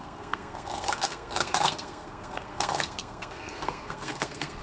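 Kitchen knife cutting and prying into the thick, spiky husk of a durian: several short bursts of cracking and splitting, about a second apart, as the tough husk is forced open.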